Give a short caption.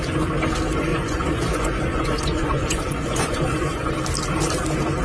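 A tap running a thin stream of water into a sink, with scattered small ticks. The sound starts a moment in, after a brief silence.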